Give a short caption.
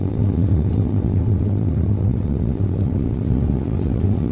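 Steady drone of a turboprop airliner heard from inside the passenger cabin in cruise or descent: constant engine and propeller noise with a strong, even low hum.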